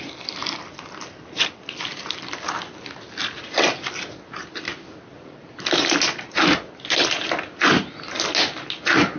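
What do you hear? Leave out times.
Slime mixed with small round beads being squeezed, folded and stretched by hand: irregular wet squelches with crackly pops and crunches.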